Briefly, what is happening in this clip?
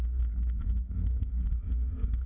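Steady low rumble of wind and vibration on a bike-mounted camera's microphone as a trail bike rolls along a dirt singletrack, with many small clicks and rattles from the bike and mount over the rough ground.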